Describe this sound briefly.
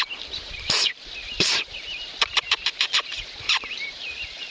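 Wild birds chirping in the background throughout. Runs of sharp clicks, four to eight at a time, come a few times, along with several short, louder smacking bursts, which are the loudest sounds.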